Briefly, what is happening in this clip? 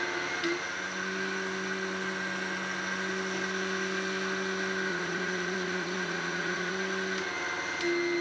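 Electric mixer grinder running steadily under a liquid load, blending oil, eggs and water.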